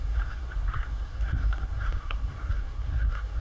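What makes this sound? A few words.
footsteps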